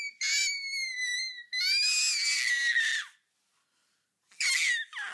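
An 11-month-old baby squealing with delight: long high-pitched squeals, then after a short pause two shorter ones, the last sliding down in pitch.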